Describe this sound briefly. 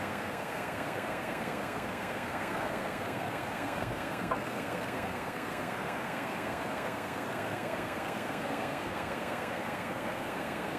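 Water pouring over a small river weir and churning in the whitewater below: a steady, unbroken rush.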